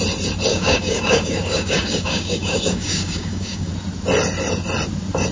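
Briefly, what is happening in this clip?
Pencil scratching on paper in quick, irregular sketching strokes, faint throughout.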